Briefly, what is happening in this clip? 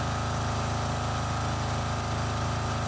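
Stationary diesel engine running steadily, driving a 4-inch self-priming centrifugal water pump under test.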